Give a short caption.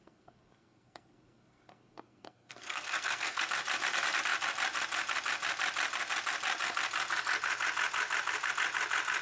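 Plastic LEGO Technic model V-twin engine, turned by an electric motor, clattering rapidly as its pistons and crank run.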